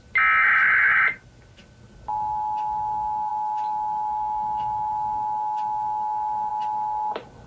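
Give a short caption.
Emergency Alert System alert tones.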